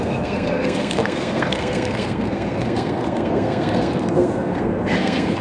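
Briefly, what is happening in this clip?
A steady rushing noise, with a few sharp clicks and knocks, while a hooked smallmouth bass is played on a baitcasting rod and reel.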